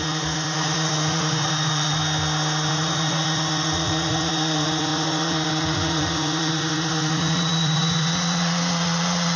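Ryobi HS 150 orbital sander running steadily as it is pushed over wooden boards, a constant motor hum with the sanding pad's buzz. It gets a little louder near the end.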